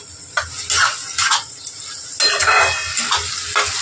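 Steel spatula stirring and scraping chopped onions around a coated kadhai in a string of short, irregular strokes, over a light sizzle of the onions frying in butter and oil.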